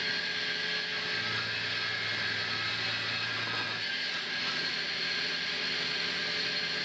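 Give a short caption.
Large sawmill bandsaw running and cutting through a heavy timber slab, a steady loud whirring.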